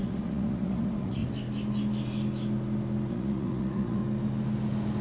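Daihatsu Esse's 660cc three-cylinder engine idling steadily, heard from inside the cabin as an even hum.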